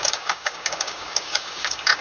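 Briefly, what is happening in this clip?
Tightening the forward-lean adjustment screw on a snowboard binding's highback with a tool: a run of small, irregular clicks and ticks.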